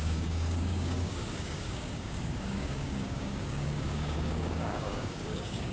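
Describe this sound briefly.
Motorcycle engine running at low speed amid street traffic, its low note shifting up and down as the bike moves.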